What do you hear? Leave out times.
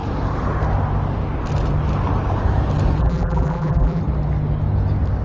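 Steady wind rumble on the microphone of a GoPro on a moving bicycle, heavy and low, with faint road and street noise under it.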